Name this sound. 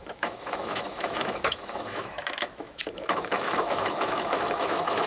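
sewing machine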